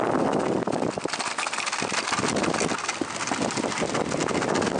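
Bicycle rolling along a wooden boardwalk: a continuous rattle of quick clicks as the tyres run over the planks, with wind on the microphone.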